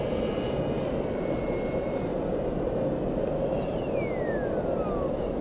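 Steady rushing wind noise on the microphone. About three seconds in, a thin whine falls steadily in pitch for nearly two seconds.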